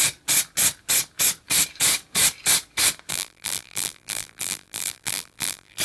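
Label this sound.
spray can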